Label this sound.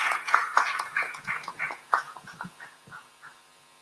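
applause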